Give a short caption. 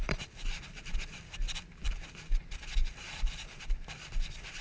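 Clothing rubbing and scraping against a body-worn camera's microphone as the wearer walks.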